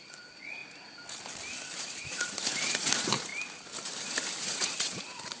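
Leaves and dry leaf litter rustling and crackling as a dog pushes and noses through undergrowth, busiest in the second half with a sharp crackle near the end. A bird chirps faintly and repeatedly, about twice a second.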